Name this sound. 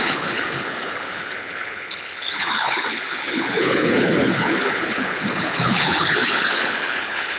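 sea waves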